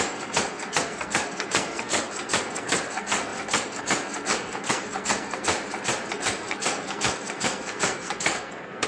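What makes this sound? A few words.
power hammer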